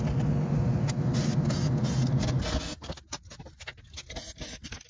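Cordless drill running steadily as it backs out screws holding a circuit board in an EV power inverter, stopping suddenly about three seconds in. Light clicks and clinks of handling follow.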